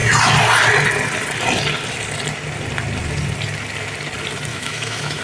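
Thick chicken curry sizzling in a kadai as it is stirred and fried down until dry. The spatula scrapes louder in the first second or so, then it settles to a faint, steady sizzle.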